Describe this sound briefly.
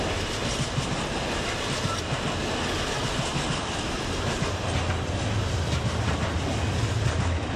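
Loaded container flat wagons of a freight train rolling past, their wheels running on the track in a steady rumble.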